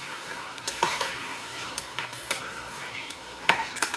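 Stainless steel spoons clinking and scraping against an earthenware ttukbaegi and a small stainless steel bowl while soup and rice are scooped up. Scattered clinks, the loudest two near the end.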